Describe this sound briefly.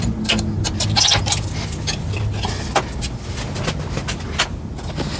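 Metal-on-metal handling of a combination bandsaw's steel vise and miter jaw: scattered light clicks and taps.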